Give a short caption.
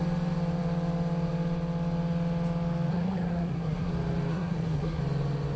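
Suzuki GSX-R sportbike engine running at a steady low cruising speed in city traffic.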